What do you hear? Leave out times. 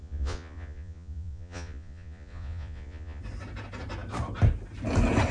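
A Siberian husky panting faintly.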